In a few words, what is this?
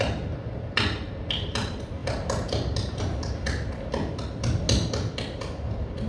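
soundtrack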